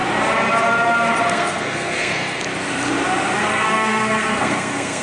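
Cattle mooing: two long moos that rise and then fall in pitch, the second starting about three seconds in.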